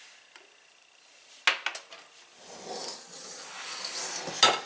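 Utensil clinking twice against a glass mixing bowl, then a soft scraping as the dry flour mixture is stirred, ending in one sharp clink against the glass.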